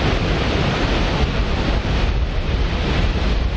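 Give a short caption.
Düden Waterfall pouring off the sea cliff into the surf, swollen with muddy water after heavy rain: a loud, steady rush of falling water and breaking waves.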